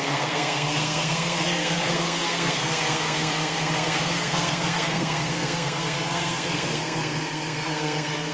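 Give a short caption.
Freefly ALTA Pro heavy-lift multirotor drone running on seven motors, carrying a payload: the propellers spin up and the drone lifts off.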